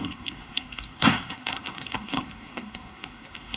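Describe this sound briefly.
A mirror cube being turned by hand on a stone countertop: quick, irregular clicks and clacks of the layers turning.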